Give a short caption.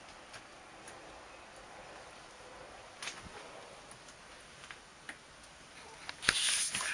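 Light ticks of a Bichon Frisé puppy's claws on a laminate floor.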